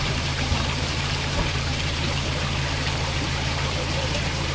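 Steady rush of water flowing into a canal lock chamber as it fills through paddles that have been opened only part of the way.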